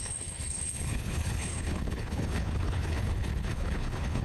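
Covered hopper cars of a freight grain train rolling past, their wheels rumbling steadily on the rails. A high wheel squeal fades out within the first two seconds.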